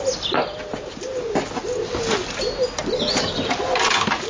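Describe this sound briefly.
Irregular metal knocks and clunks as a belt sander and its guard are handled and set down on a steel-topped workbench.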